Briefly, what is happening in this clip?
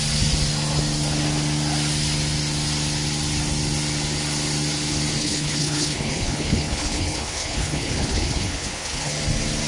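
Self-service car-wash pressure washer: the steady hum of the pump with the even hiss of the high-pressure water jet spraying a quad bike.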